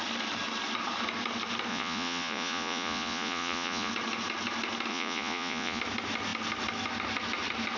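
Electric meat grinder motor running steadily under load as it forces mashed banana through the grinding plate: an even hum with a fast, continuous rattle.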